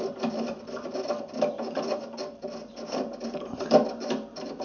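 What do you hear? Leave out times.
Spark plug being unscrewed from a Honda GX-series engine's cylinder head with a 21 mm socket on an extension: irregular metal clicks and rattling of the socket and tool as they are turned.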